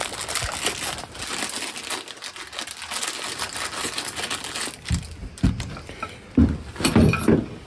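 Plastic bag of metal clamp connectors crinkling and rustling as it is handled. In the last few seconds come several sharp knocks and clunks.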